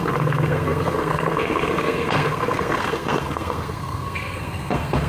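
Chicken broth bubbling at a boil in an open aluminium pressure cooker. A spoon stirs it and knocks against the pot: once about two seconds in, again a second later, and three times in quick succession near the end.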